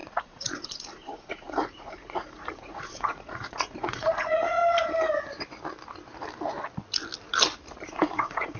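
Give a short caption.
Close-up eating: a man chewing a mouthful of rice and mithun meat with repeated wet smacks and crunches.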